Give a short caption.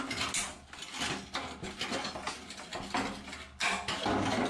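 Hand tools working rusty sheet steel: irregular clinks, knocks and scrapes as pliers grip, twist and pry rotted pieces of a spot-welded brace off an old truck fender.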